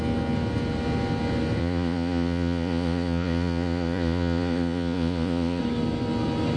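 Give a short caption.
Boeing 737-800's CFM56-7B turbofan engines heard inside the cabin during the climb after takeoff: a steady drone with a strong low hum and several held whining tones over rushing air.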